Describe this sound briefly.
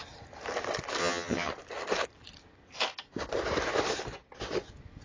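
Packaging handling: a round UFO LED grow light is pulled from its molded polystyrene foam insert in a cardboard box, with scraping, rubbing and crunching of foam and cardboard in two stretches.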